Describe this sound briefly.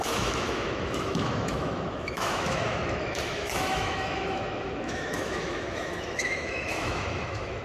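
Badminton rally.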